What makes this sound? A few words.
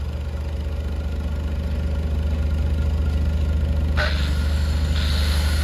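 diesel generator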